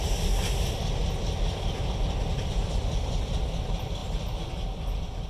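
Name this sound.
freight train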